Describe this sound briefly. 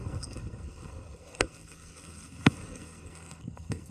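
Footsteps and small knocks.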